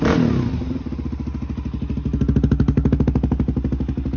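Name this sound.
motorcycle engine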